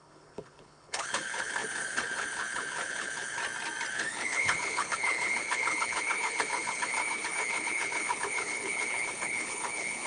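Electric stand mixer switched on about a second in, its motor running with a steady whine that steps up in pitch a few seconds later and then holds. It is churning an ice cream mix being chilled with liquid nitrogen.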